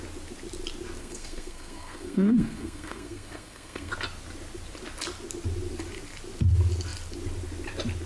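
Close-up mouth sounds of chewing and biting chicken meat off a bamboo skewer, with small wet clicks. A brief hum of the voice comes about a third of the way in, and a single low thump comes a little past the middle.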